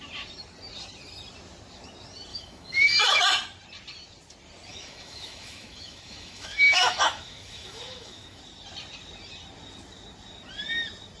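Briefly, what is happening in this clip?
Parrots and cockatoos calling.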